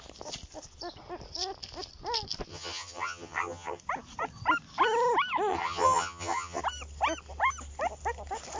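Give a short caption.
A litter of newborn shepherd-dog puppies whimpering and squealing.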